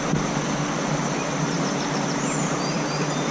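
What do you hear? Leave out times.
Riverside ambience: a steady high-pitched insect drone over an even rush of flowing river water.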